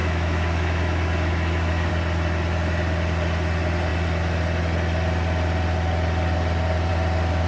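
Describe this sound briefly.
Diesel engine of a Genie Z-62/40 articulated boom lift running at a steady speed, with a constant low hum and no change in pitch or level.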